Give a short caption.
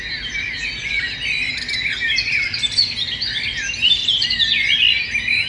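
A dense chorus of many songbirds chirping and singing over one another without a break, the calls short and high.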